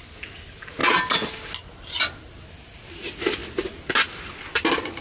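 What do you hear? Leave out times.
Metal spoons clinking and scraping against cast-iron pans and metal plates as rice and whole chickens are served, in a long run of irregular clinks and scrapes, some ringing briefly.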